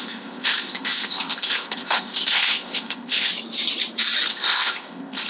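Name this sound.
paper tearing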